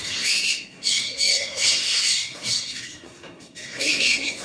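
Small caged parrots chattering and screeching in high-pitched calls that come in several spells.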